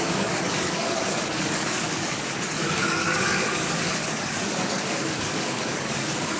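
Water in an ornamental fountain pool churning and splashing, a steady rush of water.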